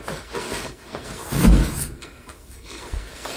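Handling noises while unpacking a boxed prop: one dull thump a little under two seconds in, with a few light knocks and faint rustling around it.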